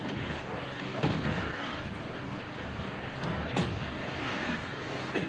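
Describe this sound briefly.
A steady engine drone under irregular knocks and clanks of concrete buckets being set down and handled on the steel rebar of a slab being poured, with workers' voices in the background.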